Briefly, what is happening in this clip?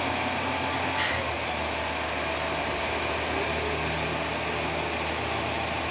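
Diesel tipper truck running steadily while its dump bed is raised.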